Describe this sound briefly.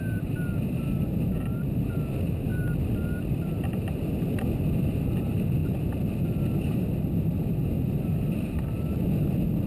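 Steady rush of airflow buffeting the microphone of a camera on a hang glider in flight.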